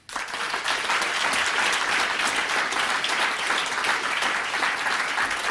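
Audience applauding: after a brief hush the clapping starts a moment in and quickly builds to steady, dense applause.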